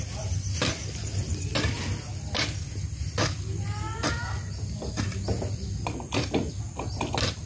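Irregular knocks and scrapes of a garden tool working loose soil and compost while backfilling a planting hole, one sharp strike every second or so.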